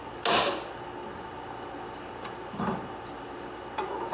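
Kitchenware clatter while serving grilled vegetables onto a dish: one sharp clink that rings briefly, then a duller knock a couple of seconds later and a few light clicks near the end.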